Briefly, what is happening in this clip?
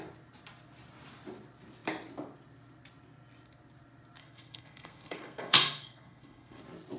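Duct tape being pulled off the roll, wrapped and pressed around foam backer rod, with scattered taps and short rasps.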